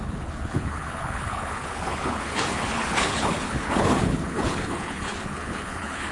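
Freight train rolling through a rail yard: a steady rumble of steel wheels on the rails, with a run of clacks in the middle as wheels pass over rail joints.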